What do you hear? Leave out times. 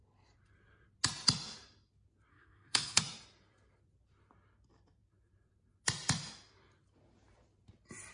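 Hammer striking the steel blade of a carpet stair tool to tuck the carpet edge in against the tile: four quick groups of two or three sharp metallic taps.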